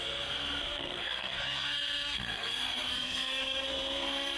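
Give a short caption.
Nitro-powered radio-controlled helicopter in aerobatic flight: the glow engine and rotors whine steadily, the pitch sweeping down and back up again and again as the helicopter swoops past and changes power.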